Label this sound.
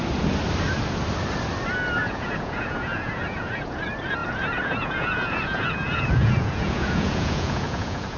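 ocean waves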